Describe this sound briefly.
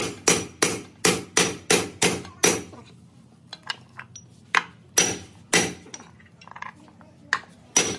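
Metal hammer blows on a steel drift seating a gear in a Doosan DX140W hydraulic pump's gear housing.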